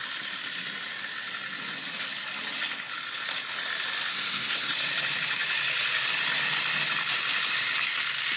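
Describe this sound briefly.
Battery-powered Trackmaster Rheneas toy engine running on plastic track, its small motor and gearbox whirring steadily as it pulls a coach.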